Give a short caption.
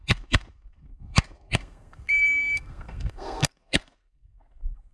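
Semi-automatic pistol fired rapidly during an IPSC practical-shooting stage.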